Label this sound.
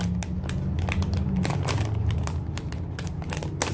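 plastic packaging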